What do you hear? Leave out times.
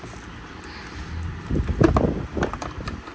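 Hand tools clicking and knocking against a hard plastic tool case as they are handled and fitted into its moulded slots.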